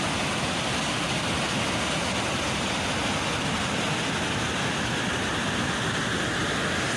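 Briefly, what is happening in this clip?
Overflowing lake water pouring down a dam's stepped spillway.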